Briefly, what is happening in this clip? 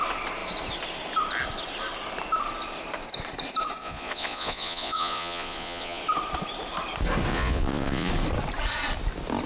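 Small birds singing.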